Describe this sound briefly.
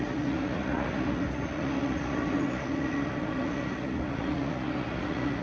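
Boeing KC-46 Pegasus tanker's twin Pratt & Whitney PW4062 turbofans running at taxi power.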